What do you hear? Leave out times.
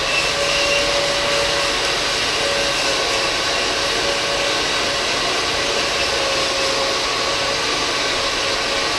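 Angle grinder started up and run against the rough barn-beam wood, grinding off dirt and rotten wood.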